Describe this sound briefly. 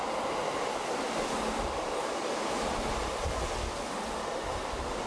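JR East E231 and E233 series electric trains coupled together, pulling out and gathering speed.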